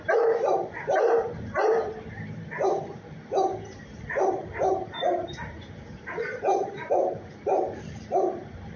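Dog barking over and over, about two barks a second, with a short pause in the latter part.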